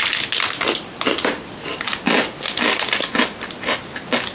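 Shiny candy-bar wrappers crinkling in the hand, densest in the first second, then scattered sharp crackles and crunches as honeycomb chocolate bars are handled and bitten.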